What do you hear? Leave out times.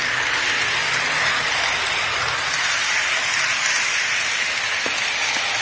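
TT-scale model ETR 600/610 high-speed train running on its track, a steady whirring rattle of motor and wheels on the rails.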